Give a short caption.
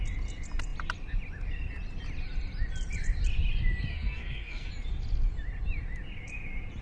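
Many small birds chirping continually, with the crackle and clicks of a thin plastic water bottle being cut with a blade.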